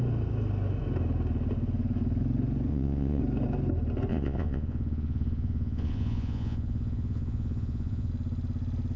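2004 Suzuki Eiger 400 ATV's single-cylinder four-stroke engine running as it pushes a snow plow. The engine note drops within the first second, a brief rattle comes about four seconds in, and from about halfway it settles into a steady low running note.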